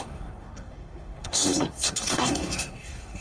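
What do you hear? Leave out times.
Steel threaded rods clinking and scraping against each other and the metal bin as they are sorted through by hand, in several short bursts with a single click in between.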